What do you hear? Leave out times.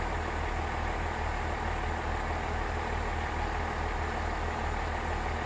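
Diesel railway engine running at idle: a steady, deep, evenly pulsing drone that holds the same level throughout.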